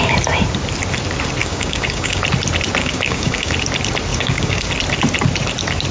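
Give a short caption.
Cat lapping water from a small bowl: a steady, quick run of faint wet clicks.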